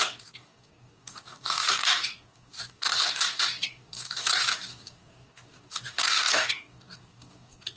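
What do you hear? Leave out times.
Pampered Chef salad chopper's two blades snipping through romaine lettuce in a glass mixing bowl.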